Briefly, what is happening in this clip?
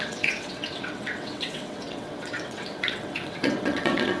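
Potato chips deep-frying in hot oil, a steady sizzle, with sharp clinks and scrapes of a wire spider skimmer against the pots as the fried chips are scooped out and tipped into a stainless steel pot.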